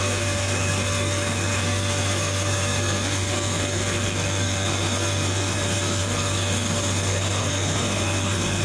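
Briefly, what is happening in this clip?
Electric vacuum pump running with a steady whir, pumping the air out of a chamber.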